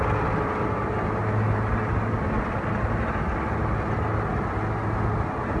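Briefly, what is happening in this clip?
Waste-processing machine running steadily: a constant low hum over a dense mechanical rumble.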